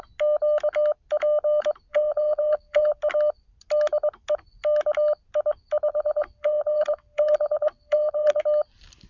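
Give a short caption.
Morse code (CW) keyed on a Xiegu X6100 transceiver, heard as its sidetone: a single steady tone switched on and off in dots and dashes throughout, with faint clicks at the key strokes. The operator is checking whether the frequency is in use and calling on the air.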